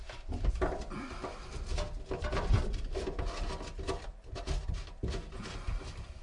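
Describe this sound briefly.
Plastic drain pipe fittings being handled and fitted together, with a slip nut turned hand-tight: quiet, scattered clicks, scrapes and rubbing.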